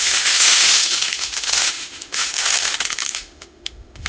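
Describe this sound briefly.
Small plastic zip bags of diamond painting drills crinkling as they are handled.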